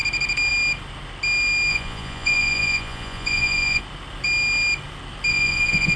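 Yellow Jacket AccuProbe IR refrigerant leak detector beeping: rapid pulsing at first, then six half-second beeps about once a second, then back to rapid pulsing near the end. It is alarming at the high-side service port, a sign that refrigerant is leaking there.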